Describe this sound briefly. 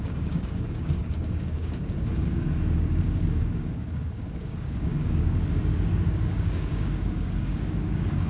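Inside a Plaxton Beaver 2 midibus under way: the diesel engine's steady low rumble and road noise.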